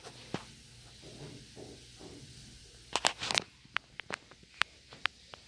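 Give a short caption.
Harbor Breeze Woodbridge 52-inch ceiling fan running with a low steady hum and a light hiss.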